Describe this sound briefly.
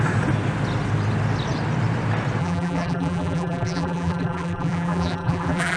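Street traffic noise: a steady low rumble of vehicle engines.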